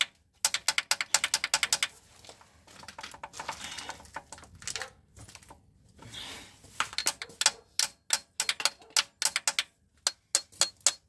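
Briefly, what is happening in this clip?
Ratchet wrench clicking in quick runs with short pauses, as its socket works the nuts of a connecting-rod cap on a VW Golf 2 engine that has spun a rod bearing.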